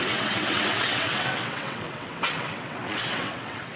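Storm wind blowing in a steady rush of noise that eases towards the end, with one sharp knock about two and a half seconds in.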